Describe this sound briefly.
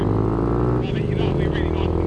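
Motorcycle engine accelerating from the rider's own bike.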